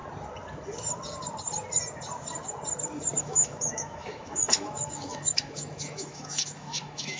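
Northern cardinal fledgling giving rapid, high-pitched begging chirps, about four or five a second, starting about a second in with a short break near the middle. A few sharper, down-sweeping notes are mixed in.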